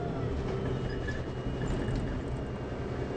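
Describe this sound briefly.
Cabin sound of a New Flyer D60LFR articulated bus under way, its Cummins ISL9 diesel engine and Allison B500R automatic transmission running.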